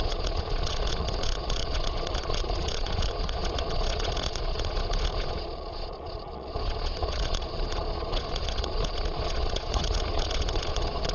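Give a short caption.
Riding noise of a bicycle heard through a GoPro mounted on the bike: a steady rolling and rattling din from the tyres and the vibrating camera mount.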